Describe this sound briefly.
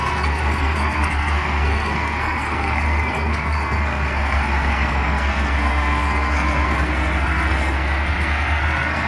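Heavy diesel engine of earth-moving machinery running steadily with a deep, even throb.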